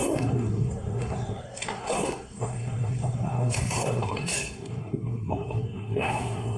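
Close-up eating sounds: broth sipped and slurped from a metal spoon, and chewing, with a few sharp clinks of the spoon against a glass bowl, the sharpest about two thirds of the way in. A steady low hum runs underneath.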